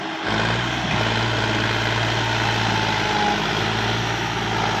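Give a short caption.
John Deere 5405 tractor's three-cylinder diesel engine running hard, hitched to a trailer loaded with sugarcane.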